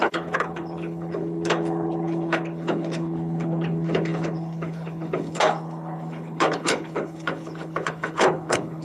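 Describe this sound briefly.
Scattered knocks and clicks.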